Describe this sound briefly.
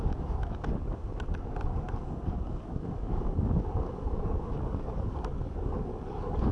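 Wind rushing over the microphone of a camera riding along on a mountain bike on a rough dirt track, a steady low rumble, with scattered light rattles and knocks as the bike goes over bumps.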